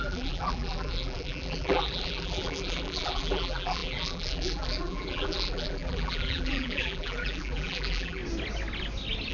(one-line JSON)
{"title": "万商花鸟市场, Shanghai - Pet and bird market", "date": "2013-12-03 13:30:00", "description": "Sound of crickets, Antique Market, Pet and bird market, Binaural recording, Zoom H6+ Soundman OKM II", "latitude": "31.22", "longitude": "121.48", "altitude": "14", "timezone": "Asia/Shanghai"}